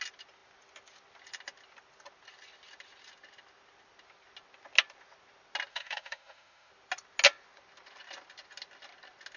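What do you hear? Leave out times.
Scattered small clicks and rattles of hands refitting a MIG welder's control board and its wire connectors inside the sheet-metal casing.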